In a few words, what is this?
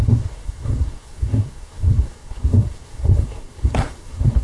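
thumps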